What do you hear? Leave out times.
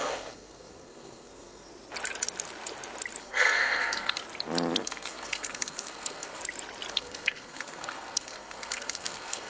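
Liquid trickling and splashing onto the forest floor, with small crackly rustles in the leaf litter.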